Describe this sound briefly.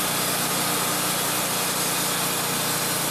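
Wood-Mizer LT35 portable band sawmill running under load, its engine running steadily as the band blade cuts through a pine log.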